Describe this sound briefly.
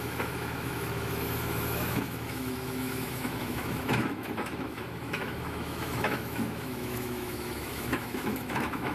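Kato HD512E crawler excavator's diesel engine running under hydraulic load while it digs. The engine note shifts as the boom and bucket work, with scattered knocks throughout.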